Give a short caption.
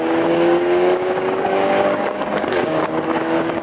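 Mk6 VW GTI's turbocharged four-cylinder engine, heard from inside the cabin, accelerating.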